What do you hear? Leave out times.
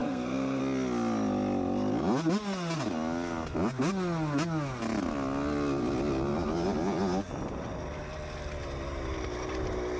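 Yamaha dirt bike engine revving up and down repeatedly while ridden, the pitch rising and falling with each twist of the throttle.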